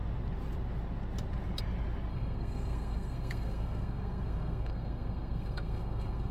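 Steady low hum of an idling car heard from inside its cabin, with one sharp click about one and a half seconds in.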